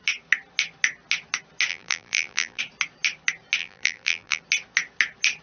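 A low rumbling noise cuts off a moment in. It is followed by a steady run of sharp, evenly spaced clicks, about four a second, like a fast ticking.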